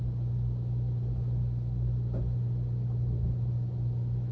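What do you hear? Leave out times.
A steady low mechanical hum.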